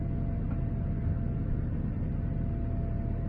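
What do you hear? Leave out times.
Steady cabin roar inside a Boeing 787-9 in its climb after takeoff: engine and airflow noise, heaviest in the low range.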